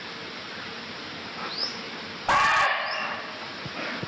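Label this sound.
barking deer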